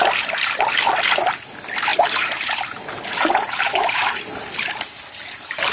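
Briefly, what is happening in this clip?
Water trickling and lapping around a small boat on a slow creek, with irregular little splashes and drips.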